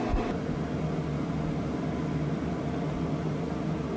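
Steady fan-like machine hum with a background hiss in a small room, with one short low thump about a third of a second in.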